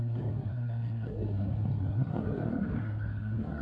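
Street traffic noise with a steady low hum, and a thin high tone that slowly rises through the second half.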